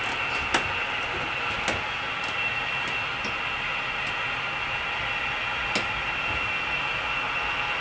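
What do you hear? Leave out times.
HO scale model trains running on the layout: a steady high whine over a hum.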